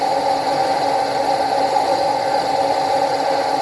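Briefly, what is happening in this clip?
Milling machine with a right-angle head starting up abruptly and running steadily, its cutter machining a hole in a model steam locomotive's steel boiler end plate.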